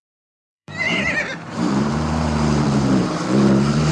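A pony whinnies briefly about a second in, a short quavering call, then a truck's engine runs steadily, dipping once about three seconds in and picking up again.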